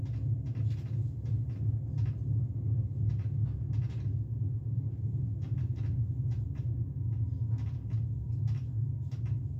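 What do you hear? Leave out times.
Steady low running rumble of a Zürich S-Bahn double-deck train, heard inside the control car's driver's cab as it rolls slowly along a station platform.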